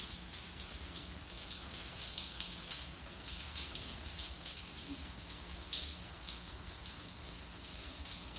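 Steady hiss of spattering water, flickering in strength, with a faint low hum underneath.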